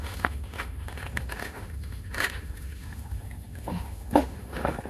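Hands rummaging in shallow muddy water, with small splashes, trickling and scattered clicks as snail shells are picked out. A few louder knocks come near the end, over a steady low rumble.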